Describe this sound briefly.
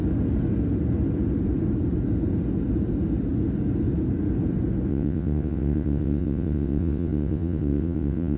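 Jet airliner rolling along the runway, heard from inside the cabin.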